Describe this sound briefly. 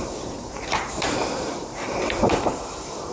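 Pages of a coloring book being turned and smoothed by hand: a few short, soft paper rustles.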